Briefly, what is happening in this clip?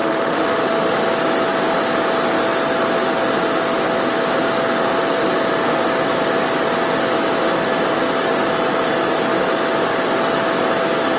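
Heavy truck engine running with a back-up alarm beeping in quick succession.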